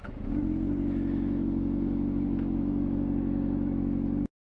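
Sport motorcycle engine starting: a brief rising whine, then the engine catches about half a second in and runs at a steady idle. It cuts off suddenly near the end.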